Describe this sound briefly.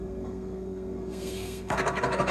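A coin scraping the scratch-off coating from a paper lottery ticket: short scrapes.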